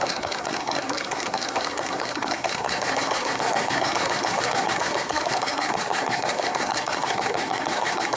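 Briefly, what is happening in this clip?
Bernina 590 sewing machine stitching free-motion embroidery, the needle running at a fast, even rate of rapid clicks.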